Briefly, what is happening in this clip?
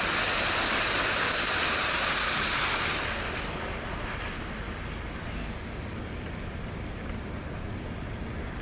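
A vehicle moving through floodwater: a steady, loud rush of water and road noise over a low engine rumble.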